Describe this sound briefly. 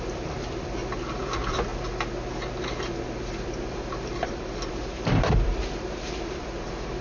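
Irregular small clicks and taps of pliers and wires being handled against a metal tube-radio chassis.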